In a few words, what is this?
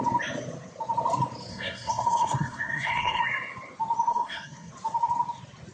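bird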